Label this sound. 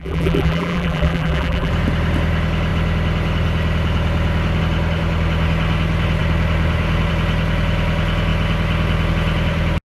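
boat engine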